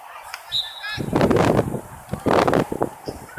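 Two loud shouts from spectators close by, about a second in and again about two and a half seconds in, with fainter high calls from the field just before them.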